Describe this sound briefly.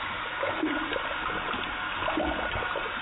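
Small curly-coated dog lapping water from a running bathtub tap: a trickle of water with irregular splashy slurps and drips.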